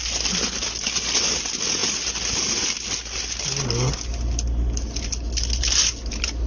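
Clear plastic shrink wrap crinkling and tearing as it is peeled off a boxed condenser microphone. The crackling is dense for about four seconds, then thins to a few scattered crackles.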